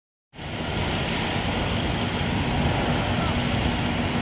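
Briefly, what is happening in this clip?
Construction-site noise: a steady din of machinery with a few scattered clanks and distant voices.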